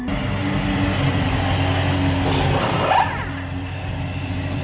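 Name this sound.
race car pit stop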